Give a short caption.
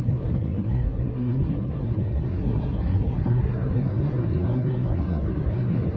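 Road noise of a car driving at speed: a steady low rumble of tyres on the pavement that swells a couple of times.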